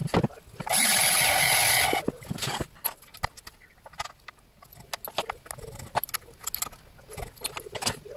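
Scattered sharp metallic clicks and taps of hands working a mini-lathe's three-jaw chuck with its chuck key and seating a small metal part, after a brief stretch of steady motor noise about half a second in.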